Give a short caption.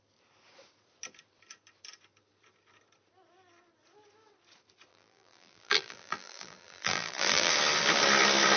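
Scattered metal clicks and clunks of suspension parts being handled and fitted.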